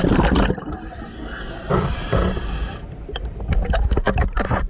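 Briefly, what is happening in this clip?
Water gurgling and bubbling against a submerged camera, with crackles and knocks as it moves.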